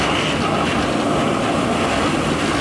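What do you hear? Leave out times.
LRT Line 1 light-rail train running between stations, heard from inside the carriage: a steady noise of wheels on rails and traction motors.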